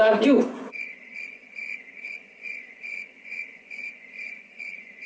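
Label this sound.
cricket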